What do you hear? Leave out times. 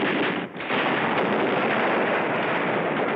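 Sustained battle gunfire.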